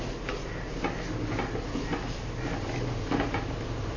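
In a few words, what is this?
stirring spatula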